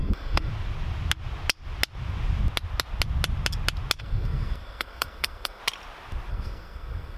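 Hatchet splitting dry wood into kindling against a rock: a series of sharp wooden cracks and knocks, a few spaced out at first, then quick runs of about five a second, stopping about six seconds in. Wind rumbles on the microphone underneath, heaviest in the first half.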